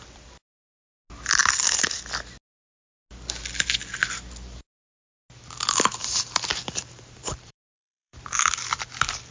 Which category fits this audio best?
Sound effects > Human sounds and actions